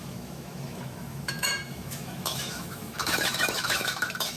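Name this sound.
spatula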